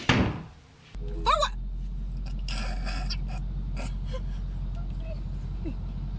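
A loud thump like a door shutting, then, from about a second in, a steady low hum inside a stationary car's cabin, with a brief exclamation and stifled laughter over it.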